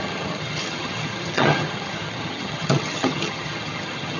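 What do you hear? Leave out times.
Pallet-wood boards knocking.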